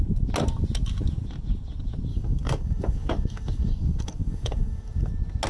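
Pliers and a steel spring-band hose clamp clicking sharply a few times as the clamp is squeezed and worked onto a coolant hose, the loudest a quick double click near the end. A steady low rumble runs underneath.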